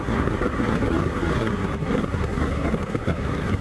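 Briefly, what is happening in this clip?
Yamaha Ténéré motorcycle engine running at a steady cruise while riding, with road and wind rumble on a microphone mounted low by the front fork.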